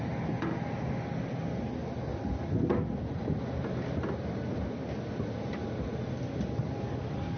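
Steady rumble and constant whine of a jet airliner running on the apron, with a few sharp clanks of footsteps on metal boarding stairs.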